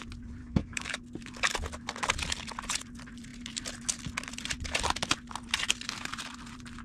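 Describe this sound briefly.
Blue painter's tape being pulled off the roll in repeated strips, torn and pressed down by hand, with scattered small clicks between the pulls.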